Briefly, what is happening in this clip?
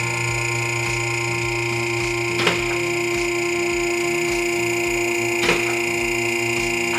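Rotary two-post car lift's electric hydraulic pump motor running with a steady whine as it raises a car.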